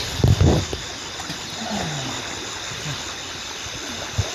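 Night insects chirring steadily at a high pitch over faint river hiss, with a few low thumps about half a second in.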